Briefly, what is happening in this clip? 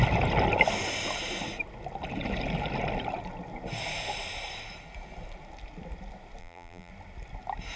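Scuba diver breathing through a regulator underwater: bubbles burbling on each exhale and a hiss on each inhale, about six breaths, with a quieter water hush between them.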